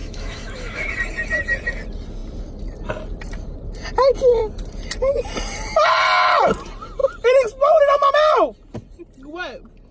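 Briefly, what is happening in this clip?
Steady low hum inside a car.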